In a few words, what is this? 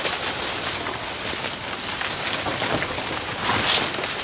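brush rustling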